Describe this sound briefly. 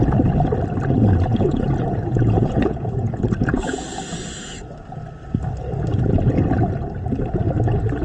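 Scuba diver breathing through a regulator underwater.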